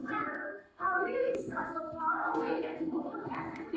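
Speech: a storyteller's voice speaking, with a short pause about a second in.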